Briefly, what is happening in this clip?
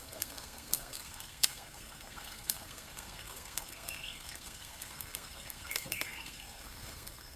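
Small campfire of dry leaves and twigs catching and crackling, with sharp snaps scattered throughout.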